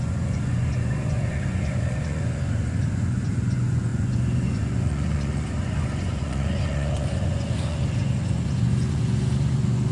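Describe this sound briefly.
Radio-controlled B-2 bomber model flying overhead.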